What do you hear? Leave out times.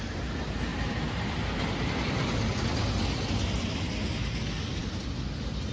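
Intermodal freight train's loaded well cars rolling past close by, their steel wheels rumbling over the rails, swelling and easing slightly as the cars go by.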